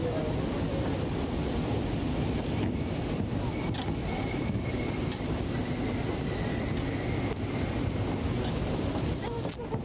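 Wind buffeting the phone's microphone on an open rooftop terrace: a loud, steady low rumble, with voices of people in the background.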